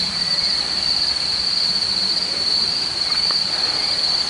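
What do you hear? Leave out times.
Crickets chirring in one steady high-pitched trill, with a few faint bird calls now and then.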